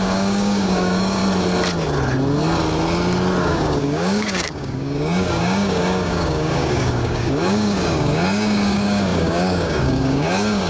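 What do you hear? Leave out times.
Ski-Doo MXZ snowmobile's two-stroke engine running under way, its pitch rising and falling again and again as the throttle is worked.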